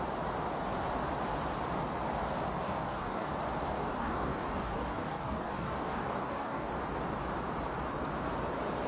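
Steady, unchanging rushing noise with no tune or rhythm: the masking noise bed of a subliminal audio track.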